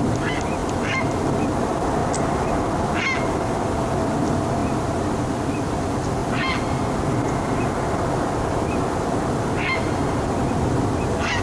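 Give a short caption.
Grey heron giving about eight short, harsh calls at irregular intervals.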